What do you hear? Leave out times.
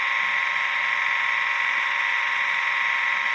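HO-scale Trix BR 103 electric locomotive model running with a steady whirring hiss and a thin high whine.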